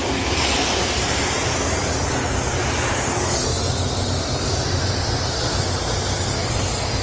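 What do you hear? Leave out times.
Iwata Supernova NTEC base-coat spray gun (1.3 tip, 26 PSI) hissing steadily as paint is sprayed, over a steady low rumble.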